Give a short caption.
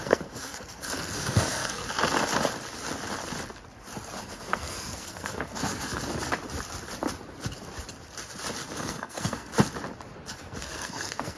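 Dry leaves and leaf mold rustling and crackling under hands as they are scooped and piled over a buried collection box in a plastic tote, with irregular small crackles and rustles throughout.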